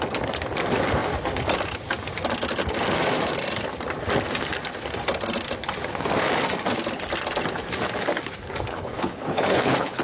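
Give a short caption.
Sailboat winch clicking on its ratchet as the mainsail halyard is cranked up, in repeated spells of cranking.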